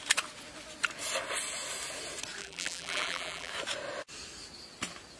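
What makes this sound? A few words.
pumpkin peeling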